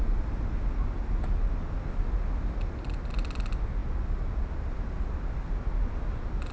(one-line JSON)
{"title": "Taitung City, Taiwan - winds", "date": "2014-01-16 15:54:00", "description": "Sound produced by the wind branches, Horsetail Tree, The distant sound of the waves, Dialogue among the tourists, Binaural recordings, Zoom H4n+ Soundman OKM II ( SoundMap2014016 -12)", "latitude": "22.75", "longitude": "121.17", "timezone": "Asia/Taipei"}